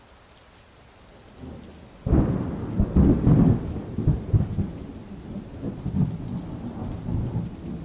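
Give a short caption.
Thunderstorm: steady rain hiss.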